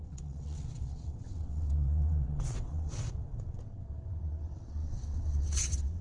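A steady low rumble, a little louder about one and a half seconds in, with a few faint brief hissing sounds around two and a half seconds in and near the end.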